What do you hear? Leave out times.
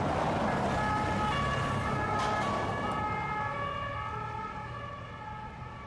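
French police two-tone sirens sounding as an escort convoy passes, the notes alternating between two pitches with more than one siren overlapping.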